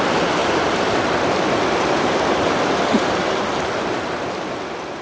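Tuolumne River flowing steadily over a shallow, rocky riffle, a continuous rush of water that fades out over the last two seconds.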